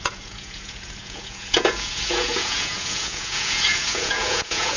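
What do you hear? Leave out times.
Ginger-garlic paste going into hot ghee with fried onions in a metal pot.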